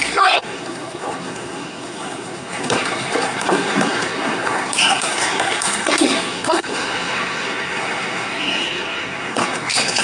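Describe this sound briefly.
Table tennis rallies: sharp clicks of the celluloid ball off the bats and the table, with short loud shouts.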